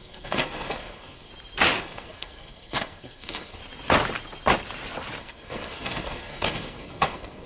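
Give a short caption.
Burning bamboo torch crackling and popping: about a dozen sharp, irregular cracks.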